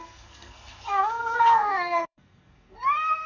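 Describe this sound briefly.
House cats meowing.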